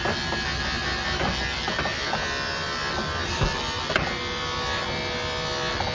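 Corded electric dog clipper buzzing steadily as it cuts through a poodle's tangled coat, with two sharp clicks about three and a half and four seconds in.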